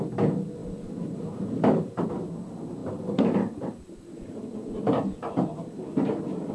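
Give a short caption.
Pool shot on a bar-style pool table.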